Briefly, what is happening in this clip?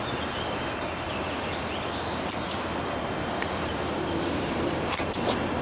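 Scissors snipping a Yorkshire terrier's fur.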